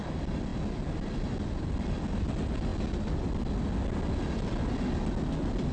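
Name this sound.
freight train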